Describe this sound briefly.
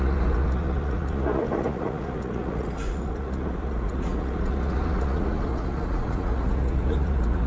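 Truck engine running and road noise, heard from inside the cab as the truck turns slowly across a junction.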